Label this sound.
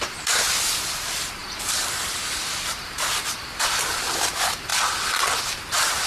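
clinking objects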